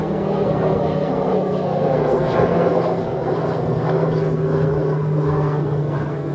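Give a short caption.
Aircraft flying overhead, a steady engine drone with a low hum that dips slightly in pitch.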